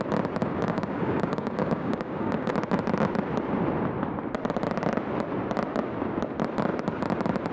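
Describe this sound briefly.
Fireworks display: a dense, unbroken barrage of rapid bangs and crackling from shells and comets fired in quick succession.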